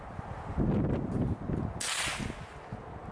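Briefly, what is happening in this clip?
A single shot from a 1915 Remington No. 4S rolling-block .22 rimfire rifle.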